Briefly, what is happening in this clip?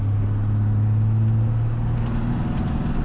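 5.9-litre 12-valve Cummins inline-six turbo diesel running steadily in a pickup truck.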